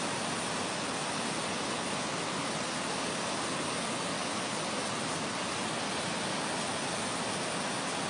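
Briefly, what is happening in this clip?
River rapids rushing over boulders: a steady, unbroken rush of white water.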